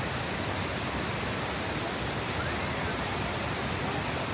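Steady, even rush of the Horseshoe Falls at Niagara, the great volume of falling water and spray making a continuous loud noise with no break.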